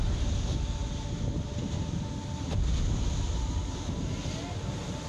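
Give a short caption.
Steady drone of ship's engines mixed with rushing wind and sea.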